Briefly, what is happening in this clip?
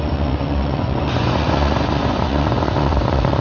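Falcon 9 first stage's nine Merlin 1D engines during ascent.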